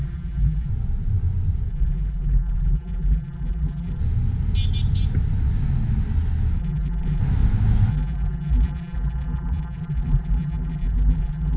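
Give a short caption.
Steady low rumble of passing road traffic, with a few faint short high chirps.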